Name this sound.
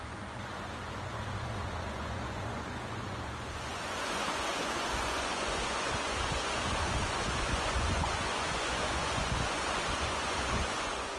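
river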